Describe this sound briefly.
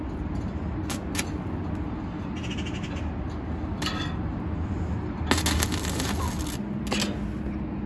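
Stick (arc) welder crackling in two short spells as the electrode burns against steel rebar.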